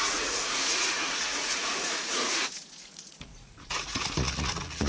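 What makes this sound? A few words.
hose spray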